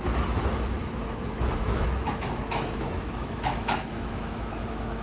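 City street traffic: a steady low engine rumble with a faint steady hum. From about one and a half seconds in, a few short clicks or knocks sound over it.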